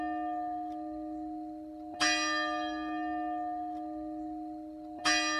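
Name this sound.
church bell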